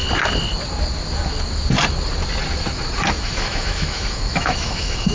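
Night insects such as crickets trilling steadily, with a higher note held for a second or two, twice. About five short, sharp ticks come irregularly over the trill.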